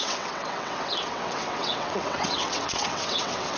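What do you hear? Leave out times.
Two dogs wrestling on gravel: faint scuffing and crunching of paws and bodies on the stones.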